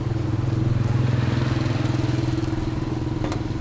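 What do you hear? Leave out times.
Metal serrated tongs click and tap as sandwich fillings are laid into a baguette.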